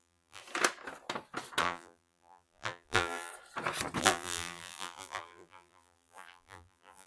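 A sheet of paper rustling as it is handled and laid on a paper trimmer, with scattered light clicks and one sharp knock a little before the middle.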